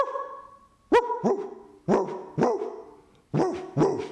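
Dog barking: seven short, loud barks in quick succession, some in pairs, each dropping in pitch.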